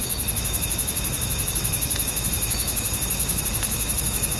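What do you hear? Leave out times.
Steady, high-pitched chorus of insects in a field.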